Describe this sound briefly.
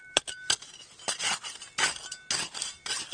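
A small metal hand trowel digging into stony gravel, its blade repeatedly scraping and striking rocks in quick irregular bursts with short pauses. Many strikes leave the blade ringing with a brief high tone.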